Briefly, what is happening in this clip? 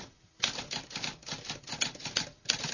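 Typewriter keys being struck in a rapid, irregular run of sharp clacks.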